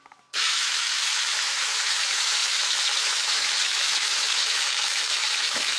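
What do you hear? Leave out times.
Sliced raw meat hitting hot rapeseed oil in a wok.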